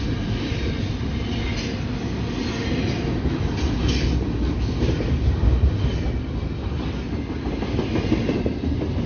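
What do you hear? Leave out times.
Double-stack container cars of a CN intermodal freight train rolling past at steady speed: a continuous low rumble of steel wheels on the rails, with irregular clicking as the trucks cross rail joints.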